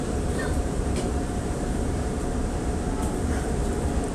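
Steady low rumble and hum of a Downtown Line MRT train standing at a station platform with its doors open, heard from inside the carriage, with a steady mid-pitched tone running through it.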